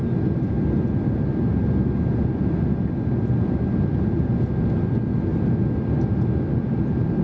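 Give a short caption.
Steady cabin noise of a Boeing 767-300 jet in flight, heard from a window seat over the wing: engine and airflow noise with a constant faint high whine.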